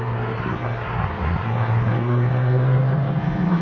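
Road traffic passing on a street close by: a vehicle's engine note rising slightly as it goes past, over a steady traffic rumble, loudest about three seconds in.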